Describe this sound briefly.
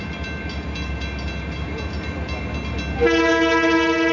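Diesel freight locomotive's horn blowing the grade-crossing signal (long, long, short, long) as a multi-note chord, over the rumble of the locomotive and its wheels on the rails.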